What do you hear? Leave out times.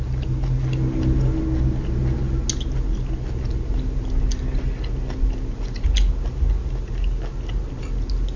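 A person chewing boiled lobster meat close to the microphone, with scattered sharp mouth clicks and smacks over a steady low hum.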